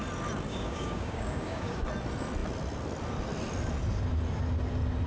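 City street ambience: a steady wash of traffic noise with a single short click midway. About three and a half seconds in, a low steady drone swells in underneath.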